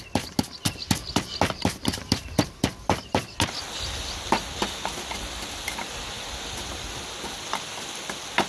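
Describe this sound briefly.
Wooden pestle pounding red chilies in a wooden mortar.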